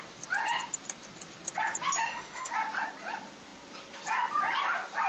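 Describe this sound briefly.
Dogs yipping and whining in short, high-pitched cries that come in several clusters, with brief pauses between them.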